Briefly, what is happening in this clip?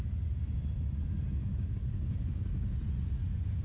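CSX diesel freight train.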